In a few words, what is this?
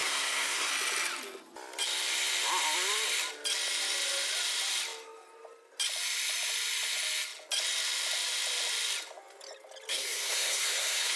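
lathe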